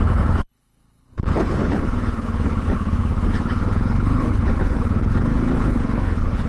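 Motorcycle engine running while the bike is ridden. The sound drops out for about half a second near the start, then the engine resumes on a rough, rocky, muddy track with a few knocks.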